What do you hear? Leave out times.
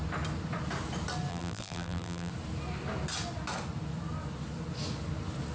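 Metal ladle clinking and scraping against a stainless-steel wok as mushrooms simmer in broth, with a handful of sharp knocks scattered through, over a steady low hum.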